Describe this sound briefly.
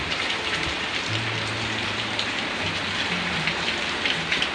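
Steady rain falling on wet concrete paving and garden soil, a dense hiss with the sharp ticks of single drops landing.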